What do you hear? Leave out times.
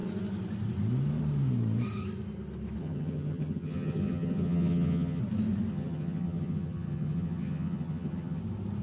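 Suzuki Jimny off-road 4x4 engines running and revving on a trail.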